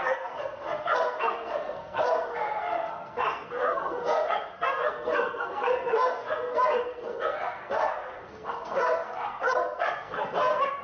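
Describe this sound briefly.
Many dogs barking and yipping at once, a continuous chorus of overlapping barks with no pause.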